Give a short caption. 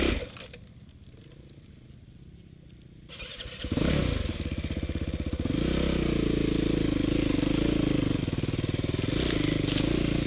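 Dirt bike engine running hard and revving up and down as it is ridden along tight single track, with a few sharp clicks and knocks.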